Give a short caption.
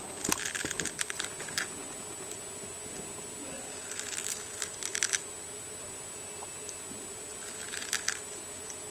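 African giant snail rasping at an eggshell with its radula.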